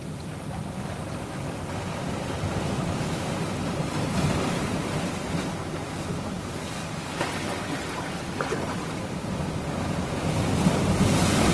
heavy duty waves splashing among rocks, squeezing into a narrow passage.
Porto, Portugal, 30 September 2013, 14:51